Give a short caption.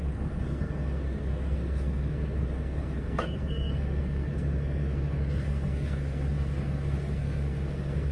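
Steady rumble of a moving TTC transit vehicle heard from inside, its motor and running gear giving a continuous low hum.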